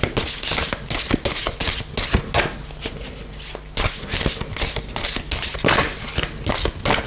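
A deck of oracle cards being shuffled by hand: quick, irregular papery clicks and slaps, with a short pause about halfway and a few louder single snaps in the second half.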